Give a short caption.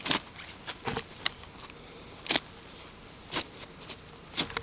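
Camera handling noise: a few short, irregular rustles and clicks of the jacket and pack straps brushing the camera.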